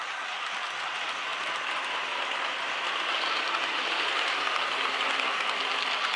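00 gauge model train coaches rolling along the track: a steady rattling whir of small wheels on rail, growing a little louder partway through.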